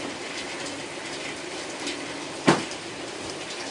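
Steady hiss of light rain falling as a shower tapers off, with one sharp tap about two and a half seconds in.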